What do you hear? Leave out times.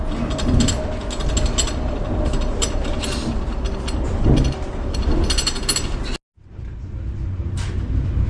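Interior running noise of a moving Deutsche Bahn passenger train: a steady low rumble with rattling and clicking.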